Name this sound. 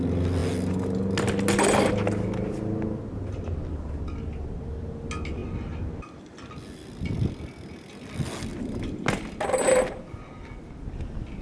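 BMX bike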